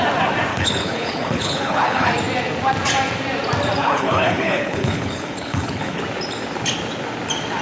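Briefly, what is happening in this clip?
Basketball game in a large echoing gym.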